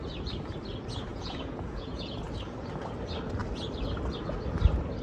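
Small birds chirping, many short high calls repeating over and over above a steady low background, with one dull low thump near the end.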